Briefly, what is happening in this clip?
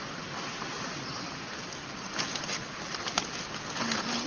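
Dry fallen leaves rustling and crackling under a long-tailed macaque's hands as it forages on the ground.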